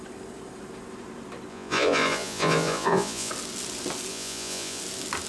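Onion, pepper and garlic frying in oil in an electric rice cooker: a faint sizzle under the glass lid, then about two seconds in the sizzling turns suddenly louder with three sharp clanks, as the lid comes off and the pot is stirred, and it keeps sizzling steadily after that.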